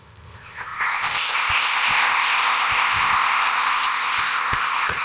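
Audience applauding, beginning about half a second in and building quickly to a steady level.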